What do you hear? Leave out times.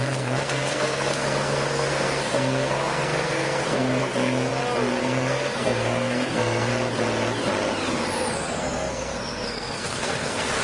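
M35A2 deuce-and-a-half army truck's multifuel diesel engine working hard through mud, its revs rising and falling.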